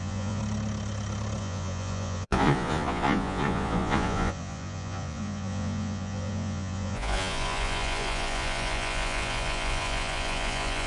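Engine running in several spliced stretches: a steady idling hum, cut off abruptly about two seconds in by a louder, rougher stretch for about two seconds, then the idle again, and a switch to a different, noisier engine sound about six and a half seconds in.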